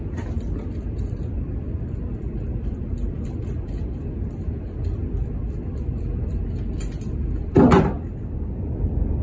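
Small steel tooling parts, the polygon sleeve and its pins, clicking and clinking lightly in the hands as they are handled, with one short louder sound about seven and a half seconds in.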